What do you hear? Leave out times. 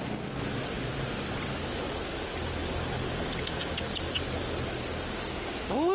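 Steady rush of the river flowing past the bank.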